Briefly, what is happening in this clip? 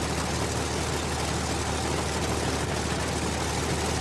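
One Rolls-Royce Merlin V-12 of a de Havilland Mosquito running at a steady idle while the aircraft's other engine is stopped.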